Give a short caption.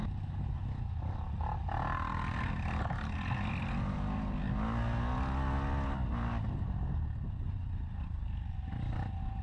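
Single-cylinder Honda CRF dirt bike engine running hard on a trail ride, its pitch repeatedly rising and falling as the rider works the throttle and shifts gears.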